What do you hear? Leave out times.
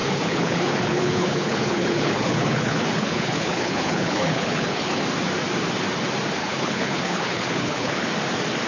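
Steady, even rushing noise that holds without a break, with faint voices in the background early on.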